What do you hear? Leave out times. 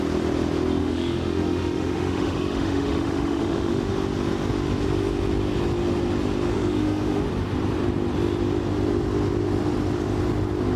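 Motorcycle engine and exhaust droning steadily while riding at an even speed.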